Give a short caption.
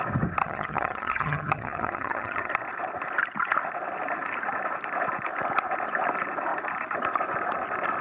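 Underwater noise picked up by a camera submerged while snorkeling over a reef.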